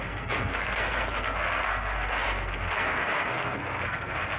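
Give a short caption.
Window tint film being handled and smoothed against wet car glass: irregular rubbing and scraping strokes with a few clicks, over a low steady hum.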